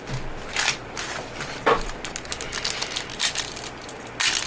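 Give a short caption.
Foil wrapper of a Panini Clearly Donruss football card pack being torn open and handled by hand: faint, scattered crinkles and short tearing crackles.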